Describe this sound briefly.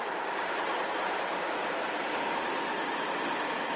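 Diesel engines of a John Deere self-propelled forage harvester and a tractor running steadily at close range.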